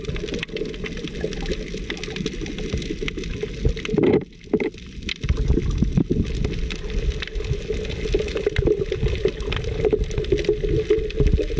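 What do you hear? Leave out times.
Muffled water rushing and gurgling, picked up by a camera underwater.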